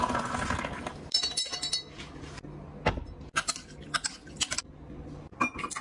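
Boiling water poured from a kettle into a glass tumbler for nearly two seconds. It is followed by several bursts of a metal spoon clinking against the glass as it breaks up set ice jelly, with a single dull knock in between.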